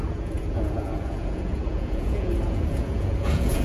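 Scania K230UB single-decker bus heard from inside the saloon: a steady low rumble from its rear-mounted engine and the road, with a louder noisy burst about three and a half seconds in.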